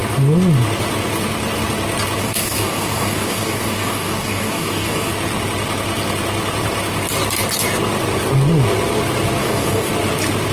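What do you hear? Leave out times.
Metal spoon clinking lightly against a glass bowl a handful of times, spread out, while eating soup and rice, over a steady low background noise.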